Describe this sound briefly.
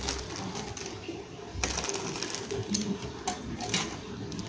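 Hard plastic model-kit parts being handled.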